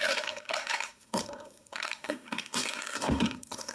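Close handling noises: irregular rustling and crinkling with a couple of dull knocks.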